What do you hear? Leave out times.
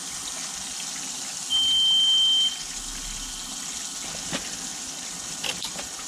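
A relay or contactor clicks in.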